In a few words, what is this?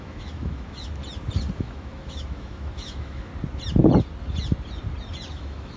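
bird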